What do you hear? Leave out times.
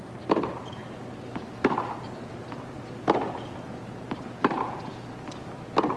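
Tennis ball hit back and forth in a long baseline rally on a hard court.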